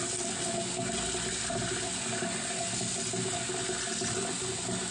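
Tap water running steadily from a faucet into a sink basin.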